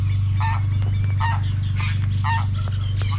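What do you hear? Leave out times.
Geese honking over water.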